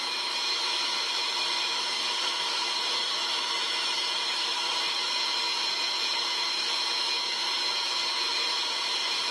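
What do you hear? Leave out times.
Wet and dry vacuum cleaner motor running steadily with a high whine, mounted on a homemade water-filtration bucket and sucking plaster dust off the carpet through its hose.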